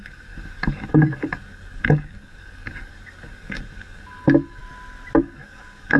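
Small waves slapping at the water's edge close to the microphone, a sharp splash every second or so over a steady wash of water.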